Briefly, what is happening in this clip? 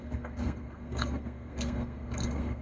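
A person chewing mouthfuls of food close to the microphone: a run of short, wet mouth clicks and smacks at an uneven pace.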